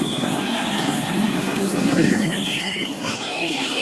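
A motor vehicle engine running steadily close by in street traffic, with people's voices over it.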